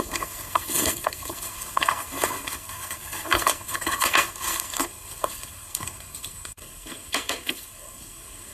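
A sock being pulled by hand out of a Redmond RV-650S robot vacuum's bristle brush roll housing, where it got caught: irregular cloth rustles and sharp plastic clicks and scrapes, loudest about halfway through. The vacuum's motor is not running.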